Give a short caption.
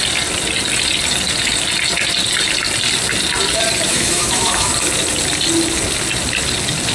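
Marinated chicken pieces deep-frying in hot oil in an aluminium wok: a steady sizzle full of small crackling pops, as fresh pieces have just gone into the oil.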